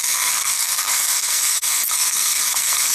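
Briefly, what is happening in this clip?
Steady high-pitched hiss with faint steady whining tones and no low rumble: the room's background noise sped up in a time-lapse.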